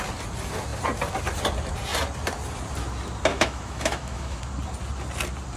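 Scattered light clicks and scrapes of a fascia bracket being fitted by gloved hands onto a 6-inch half-round copper gutter, its tabs worked over the gutter's beads. There are a handful of separate clicks over a low steady rumble.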